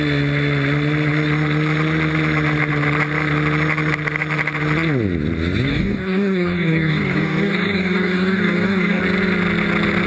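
FW450 quadcopter's electric motors and propellers buzzing at a steady pitch, heard from the onboard camera. About four and a half seconds in, the pitch drops sharply and swings back up, then holds steady a little higher.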